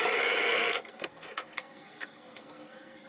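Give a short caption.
Electric sewing machine stitching through a small layered fabric scrap.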